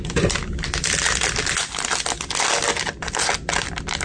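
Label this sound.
foil wrapper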